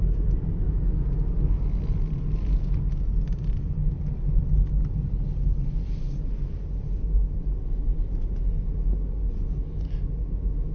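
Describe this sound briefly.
Car driving on town streets: a steady low rumble of tyre and engine noise.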